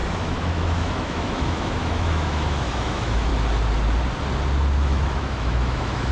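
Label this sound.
boat motor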